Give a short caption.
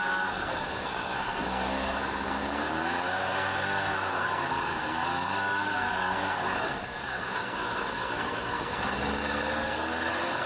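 Honda Odyssey FL350R buggy's engine running under way, its revs rising and falling again and again as it is driven.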